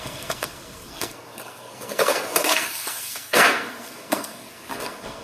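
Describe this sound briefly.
Skateboard wheels rolling on concrete, broken by a series of sharp clacks and slaps of the board.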